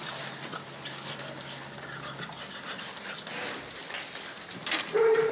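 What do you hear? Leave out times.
Puppies play-fighting.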